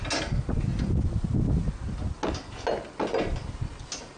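Scattered sharp metal clinks and knocks, about five separate strikes, from a hand tool working on a metal bracket being fitted to the boat's hull for the bowsprit support pipe.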